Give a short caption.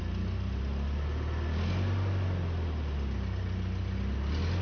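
Old Hyster 30 forklift's engine running while the truck is driven about.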